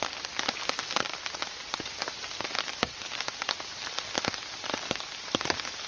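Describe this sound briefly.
Steady rain falling in woodland, an even hiss with many separate close drop hits throughout.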